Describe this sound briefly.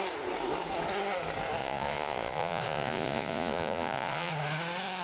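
Citroën C4 WRC rally car's turbocharged four-cylinder engine revving hard through a gravel corner, its pitch rising and falling several times with throttle and gear changes.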